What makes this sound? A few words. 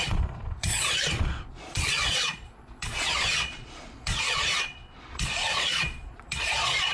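metal file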